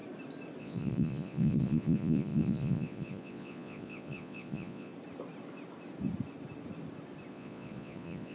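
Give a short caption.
Steady rush of a flowing river.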